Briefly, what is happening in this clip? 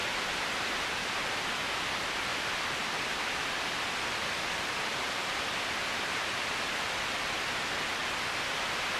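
Waterfall: a steady, even rush of falling water, with no separate splashes or other sounds standing out.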